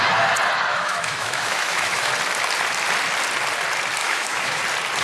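Studio audience applauding, loudest at the start and easing off slightly.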